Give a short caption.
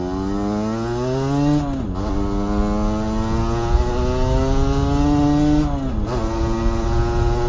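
Sport motorcycle engine accelerating away through the gears.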